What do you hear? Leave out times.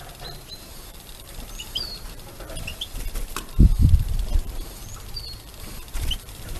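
Small seed-eating and insect-eating songbirds at a feeder, giving many short scattered chirps and call notes, with light wing flutters and pecking.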